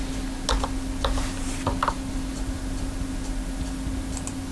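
A few sharp clicks of computer keys or mouse buttons in the first two seconds, some in quick pairs, with faint ticks near the end, over a steady low hum.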